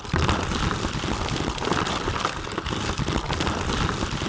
Sound effects > Natural elements and explosions
rock fall avalanche movement sound 01082026
sounds of rock, brick, stone or debris avalanche falling sounds. inspired by fate stay night heavens feel lost butterfly berserker vs saber alter and lion king 1/2 movie when timon destroyed the tunnels to make a sky light.